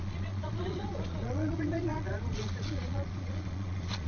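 Light truck's engine idling steadily under men's voices, with two short scrapes of a shovel in the dirt in the second half.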